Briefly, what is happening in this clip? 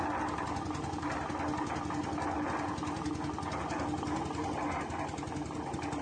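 Concrete mixer's engine running steadily at an even speed, with a fast, regular beat over a constant hum.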